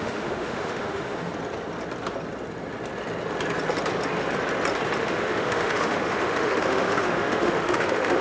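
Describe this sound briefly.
O gauge three-rail model freight train rolling past on the track: a steady rumble of metal wheels with light clicking over the rail joints.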